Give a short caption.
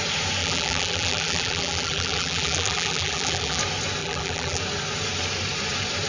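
Pork belly slices sizzling steadily in a frying pan over low heat, the frying noise easing slowly as chopped cabbage is spread over the meat.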